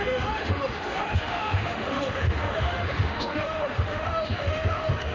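Basketball dribbled on a hardwood court, with repeated thuds of the ball, sneakers squeaking and a steady arena crowd murmur.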